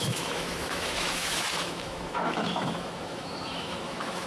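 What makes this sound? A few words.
hive tool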